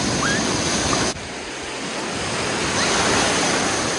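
Ocean surf breaking and washing through the shallows, a steady rush of water. It drops off suddenly about a second in, then builds again.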